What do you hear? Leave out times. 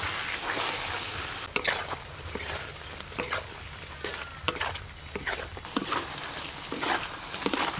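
Peeled boiled eggs sizzling in chili sauce in a hot pan, with a wooden spatula scraping and knocking as they are stirred.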